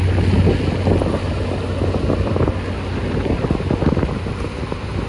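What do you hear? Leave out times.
Steady low engine drone of the suction dredger Britannia Beaver passing close, with wind buffeting the microphone in gusts.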